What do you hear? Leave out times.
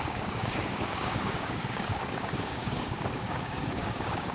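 Steady rush of wind buffeting the microphone with road noise from a moving bike, an even noise without any clear engine note.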